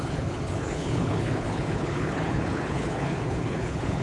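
A freight train's covered hopper car rolling slowly past, with a steady low rumble of wheels on rails.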